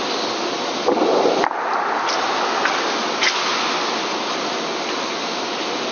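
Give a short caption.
Steady rain falling, with frequent sharp taps of drops throughout.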